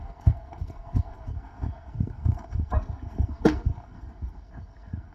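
Pony's hooves thudding on a sand arena surface, about three dull beats a second, with one louder, sharper sound a little before three and a half seconds in.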